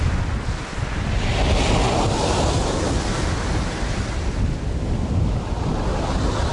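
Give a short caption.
Black Sea waves surging onto a pebble beach in a slight swell from a small storm, with strong wind buffeting the microphone in a low rumble.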